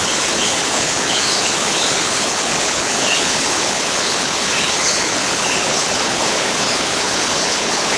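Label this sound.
bird ambience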